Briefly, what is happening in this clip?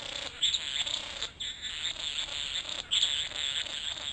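Young green male satin bowerbird calling at its bower.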